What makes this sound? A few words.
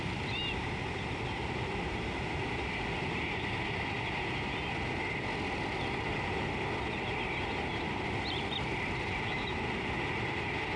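bird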